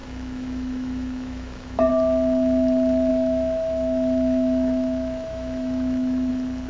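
Singing bowl ringing a steady low tone. It is struck again about two seconds in, adding a brief higher ring, and the tone swells and fades in slow, wavering pulses.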